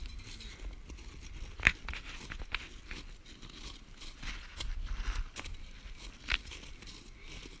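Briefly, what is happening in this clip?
Footsteps crunching on glacier ice as a roped party walks: an uneven run of crunches and clicks, with a low rumble underneath.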